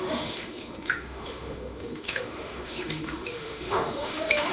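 A hand swishing and rubbing roasted moong dal in a plastic bowl of water: faint, irregular small splashes and drips as the dal is rinsed.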